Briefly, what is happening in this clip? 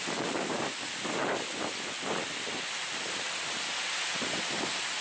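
Outdoor ambience.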